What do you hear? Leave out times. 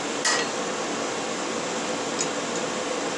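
Hand hammer striking a red-hot steel bar on an anvil.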